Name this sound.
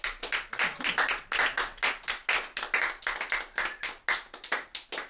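applause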